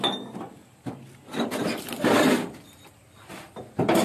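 Small glass liquor bottles clinking and knocking as they are handled and lifted out of a hidden compartment in an autorickshaw's body, with a sharp knock at the start and a few short bursts of rattling and scraping.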